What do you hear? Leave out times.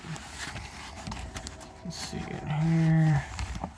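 Small clicks and scraping of metal parts inside a pickup door as the lock cylinder's metal retaining clip is pushed back into place, the clip not yet seating.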